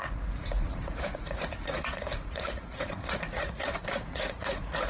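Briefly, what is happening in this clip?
Plastic air-filter housing being screwed by hand onto the threaded intake of an air compressor's pump.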